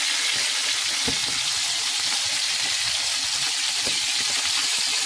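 Sate skewers of meat, bacon and onion sizzling steadily as they fry in oil in a frying pan, with a few faint clicks.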